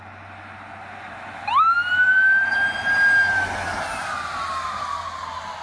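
Ambulance approaching, its road noise growing louder. About one and a half seconds in its siren starts with a quick upward sweep, holds a high note as it passes close by, then slides slowly down in pitch.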